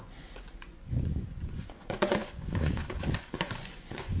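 Hands turning and rubbing raw fish fillets in a plastic tray, with irregular soft thuds and knocks of the plastic and a few sharp clicks.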